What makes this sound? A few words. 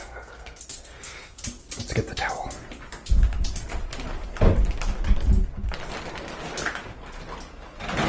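bath water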